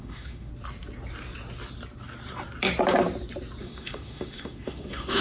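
Close crunchy chewing and biting of a fried shrimp-and-taro cake wrapped in lettuce and herbs, heard as many small crunches. A brief voice-like sound about two and a half seconds in is the loudest thing.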